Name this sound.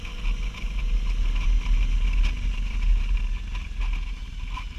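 motorcycle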